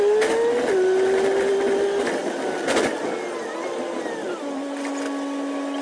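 Alexander Dennis Enviro500 MMC double-decker bus's engine and drivetrain, sped up eightfold into a high mechanical whine. Its pitch holds while the bus drives on, then drops at about four and a half seconds to a steady idling hum as the bus comes to a stop. A couple of short knocks sound.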